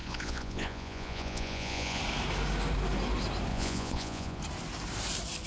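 A car passing along the street, its engine and tyre noise swelling to a peak about two and a half seconds in and fading away, with a few short sharp clicks.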